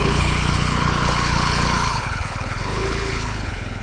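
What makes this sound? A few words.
scooter engine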